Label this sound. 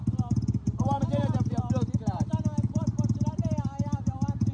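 engine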